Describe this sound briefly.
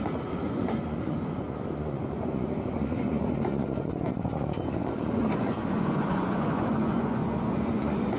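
Passenger coaches of a steam-hauled charter train rolling past at close range: a steady rumble with the clicks of wheels over rail joints.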